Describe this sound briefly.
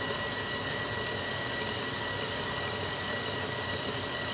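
Electric stand mixer running at a steady speed.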